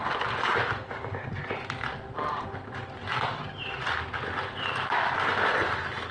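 Handling noise while unpacking: rustling and scraping of packaging and objects, with one sharp click a little over four and a half seconds in.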